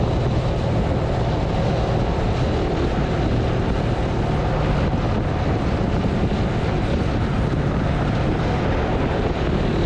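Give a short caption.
Sport motorcycle engine running under way, heard over a steady rush of wind and road noise.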